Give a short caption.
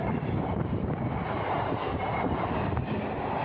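Electric local passenger train passing close by at speed, coach after coach: a loud, steady rush of wheels on rails and moving air.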